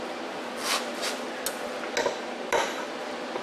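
Hammer tapping a cold chisel to knock the half-circle retaining clips off the caps of a universal joint in a Dana 44 front axle shaft. Softer metal clinks come a little over half a second in, then three sharp metallic taps about half a second apart.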